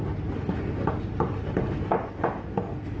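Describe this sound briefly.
A wooden spoon stirring flour into cookie dough in a glass mixing bowl.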